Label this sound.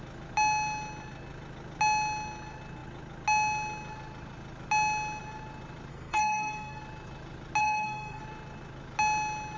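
crossing bell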